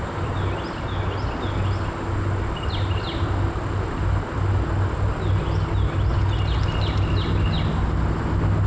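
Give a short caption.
Creek-side woodland ambience: a steady high insect drone, with a bird chirping in two bouts of short, quick notes.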